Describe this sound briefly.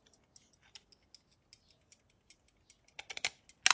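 Antique verge fusee pocket watch ticking, a fast, even train of faint ticks. Three much louder clicks from the hinged case being handled stand out.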